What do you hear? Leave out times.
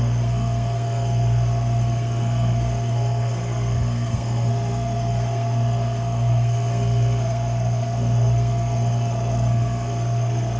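Steady low hum with a fainter, higher steady tone above it and an uneven low rumble beneath.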